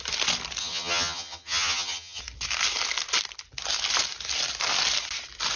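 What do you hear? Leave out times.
Small clear plastic bags of square diamond-painting drills crinkling and rustling as they are handled and shuffled through, in irregular bursts with short pauses.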